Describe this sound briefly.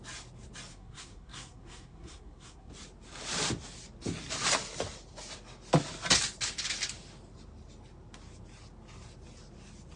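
A paintbrush rubbing and scrubbing across a painted board as sealer is brushed on: soft, faint brushing with fine ticks of the bristles.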